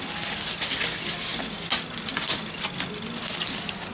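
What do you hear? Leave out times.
Cardstock cards and paper being handled and shuffled by hand: faint rustling broken by a few sharp clicks and taps.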